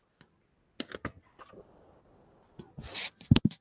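Pages of a picture book being handled and turned: a few light paper taps, then a loud swish of a page flipping about three seconds in, followed by a couple of sharp clicks.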